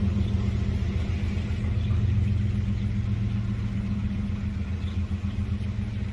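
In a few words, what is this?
locomotive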